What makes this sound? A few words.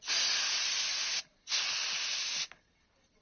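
compressed air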